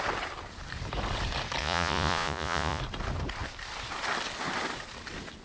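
Wind buffeting the microphone of a camera carried by a downhill skier, a ragged low rumble, under the hiss of skis sliding over the snow that rises and falls with the skier's turns.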